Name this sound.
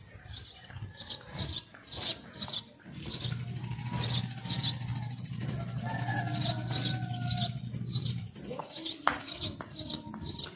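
bird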